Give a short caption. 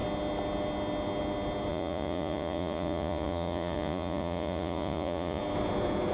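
Steady electrical hum made of several unchanging tones over a faint background hiss.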